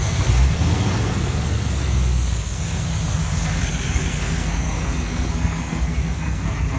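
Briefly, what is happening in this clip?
1982 Pontiac Trans Am's V8 idling steadily on a cold start.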